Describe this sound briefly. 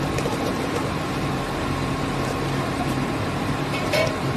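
Chopped vegetables tipped into a pressure cooker of frying masala over a steady hum and hiss.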